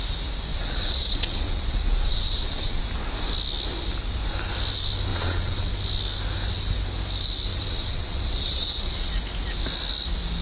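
A chorus of insects calling, the high buzzing swelling and fading in a steady rhythm about one and a half times a second. A few sharp clicks come near the end.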